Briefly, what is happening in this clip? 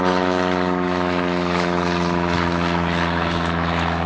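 Single-engine propeller light aircraft flying overhead, its engine and propeller droning steadily.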